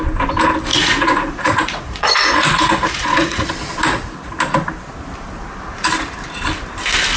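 Light metallic clicks and clinks of an ER32 collet and end mill being handled and fitted at a bench mill's spindle nose, busiest in the first few seconds and quieter after about four seconds.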